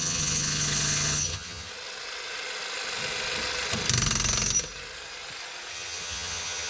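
A power tool running in short bursts: one at the start lasting under two seconds and another brief one about three and a half seconds in, each with a steady high whine over a low rumble. Quieter steady noise lies between the bursts.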